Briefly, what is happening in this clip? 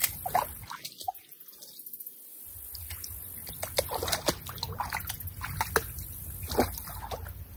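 Lake water sloshing and trickling in the shallows, with scattered small splashes.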